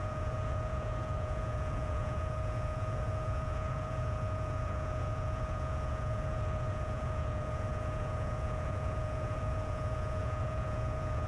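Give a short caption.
FPV quadcopter in flight, heard through its onboard camera: a constant high whine holding one pitch over a steady rushing noise and low rumble.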